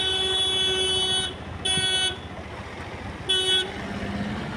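A vehicle horn honking on one pitch: a long blast of about a second and a half, then two shorter toots, over road and engine noise.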